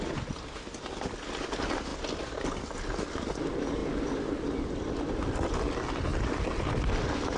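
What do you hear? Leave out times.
Bicycle on the move: steady tyre and road noise with rattles and occasional knocks.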